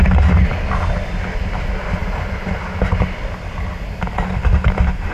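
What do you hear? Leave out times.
Wind buffeting the action camera's microphone in flight under a tandem paraglider, an uneven low rumble that swells and fades.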